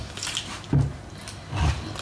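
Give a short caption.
A knife cutting through a block of butter and knocking on a chopping board in short sharp taps.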